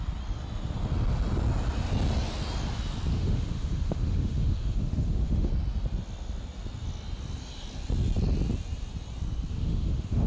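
Small quadcopter's propellers whining as it hovers and turns, their pitch wavering with the stick inputs, under a loud, uneven low rumble.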